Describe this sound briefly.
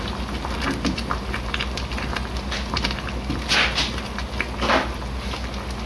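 Pot of curry simmering quietly, a faint pattering of small bubbles popping.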